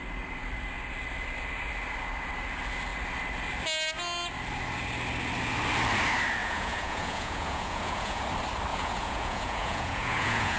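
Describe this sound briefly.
HST (InterCity 125) passing at speed close by.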